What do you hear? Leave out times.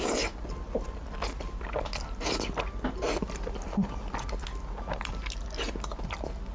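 Close-miked slurping and chewing of egg-fried noodles: wet mouth clicks and smacks throughout.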